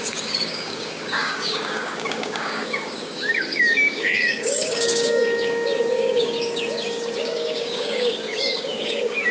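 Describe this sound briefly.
Several wild birds chirping and singing in quick high phrases, with some whistled calls that rise and fall. Under them run soft, held low notes.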